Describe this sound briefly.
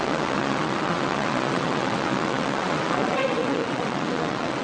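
Seoul subway train standing at an underground platform, with a steady loud hum of its running equipment and the station.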